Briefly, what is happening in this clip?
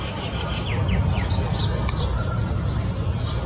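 Small birds chirping in many short, quick falling notes, over a steady low rumble.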